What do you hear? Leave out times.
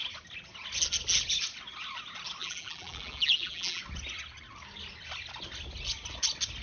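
A large flock of budgerigars chattering continuously, many birds at once, with frequent sharp chirps and squawks.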